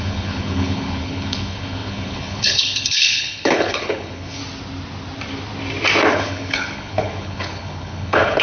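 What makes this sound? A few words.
metal tools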